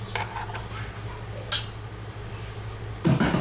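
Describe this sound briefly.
Crabs being put one at a time into a stainless steel steamer basket, their hard shells clinking against the metal at irregular intervals.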